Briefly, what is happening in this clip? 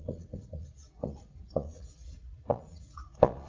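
Marker writing on a whiteboard.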